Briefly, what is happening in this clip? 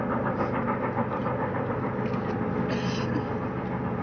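Norfolk and Western J-class 4-8-4 steam locomotive 611 working hard upgrade, its exhaust chuffing in a quick, even beat.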